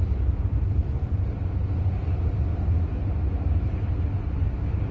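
Steady low rumble of a RapidKL MRT Kajang Line train running along the track, heard from inside the passenger car.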